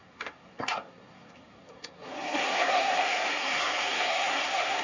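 Two light clicks. Then, about two seconds in, a small bench metal lathe's motor and gearing start up with a rising whine as the chuck comes up to speed. It runs steadily for about three seconds and stops near the end.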